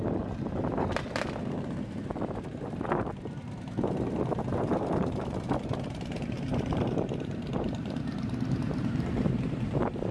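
Vehicles driving slowly past one after another, their engines and exhausts running: a Ford Mustang convertible, then two cruiser motorcycles including a touring bike, then an early-1970s Oldsmobile. The engine sound gets fuller about three and a half seconds in, as the motorcycles come by.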